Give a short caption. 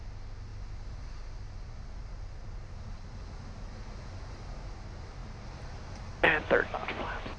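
Steady drone and hiss of a Piper Cherokee 180 in flight, its four-cylinder Lycoming engine and airflow heard through the cockpit intercom feed.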